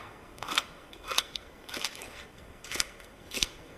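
Kitchen knife slicing chicory leaves into thin strips on a cutting board: about six separate cuts, each a sharp knock of the blade on the board, a little under a second apart.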